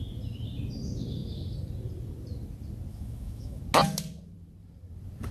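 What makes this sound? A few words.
air rifle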